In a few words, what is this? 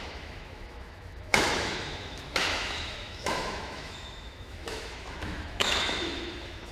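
badminton racket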